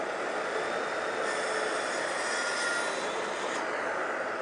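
TICHOP TPS-140BL-B cordless plunge saw running and cutting through 30 mm MDF along its guide rail. The cutting noise grows harsher through the middle of the cut and eases off near the end as the cut finishes.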